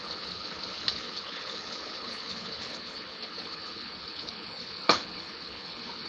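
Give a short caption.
Pan of fried tofu and minced pork sizzling as sauce is poured in.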